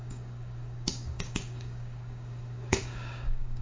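A few sharp computer keyboard keystrokes, scattered about a second apart, over a steady low hum, with a short louder rush of noise near the end.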